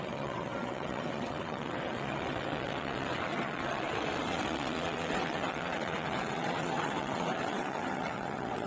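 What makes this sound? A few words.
tractor engine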